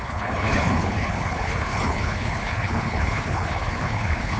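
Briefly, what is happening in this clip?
ICE high-speed train running through a station at speed without stopping.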